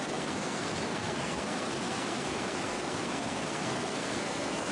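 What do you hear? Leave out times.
Water rushing over a mill weir and churning through the mill race, a steady, unbroken rush.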